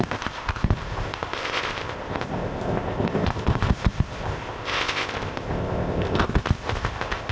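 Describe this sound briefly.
Aerial fireworks shells bursting in quick succession.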